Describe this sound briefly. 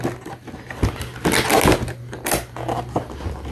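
Rigid plastic retail packaging being handled: a clear plastic clamshell and a white plastic tray insert are pried apart and lifted, with crinkling, rustling and irregular sharp clicks and snaps.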